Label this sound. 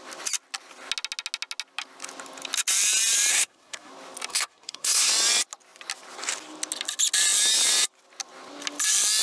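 drill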